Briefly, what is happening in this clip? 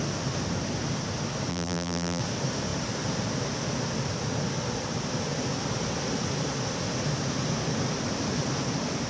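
Turbulent canal water rushing out through the sluice gates of a regulator and churning below them: a loud, steady rushing noise with no change.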